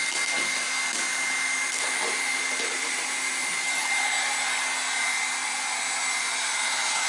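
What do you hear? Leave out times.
Heat gun blowing steadily, a continuous hiss with a constant high whine, used to soften vinyl wrap film. Scattered light clicks and a few heavier knocks come from the film and wing being handled.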